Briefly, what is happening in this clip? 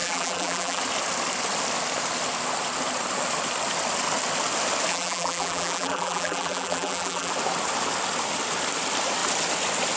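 Shallow river rushing over flat rock ledges and small cascades, a steady splashing hiss of water.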